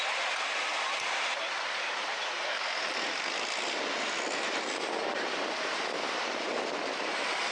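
John Deere farm tractor's diesel engine running hard at high revs on the pulling track, a loud, steady mechanical din.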